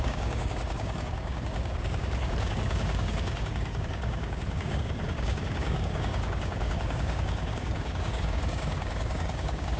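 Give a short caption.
Ford pickup cab at about 60 mph on the freeway: a steady deep road and engine rumble with a hiss of wind and tyre noise over it.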